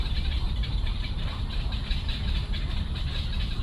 Daan Forest Park, Taiwan - Bird calls
in the Park, Bird calls, Walking along the ecological pool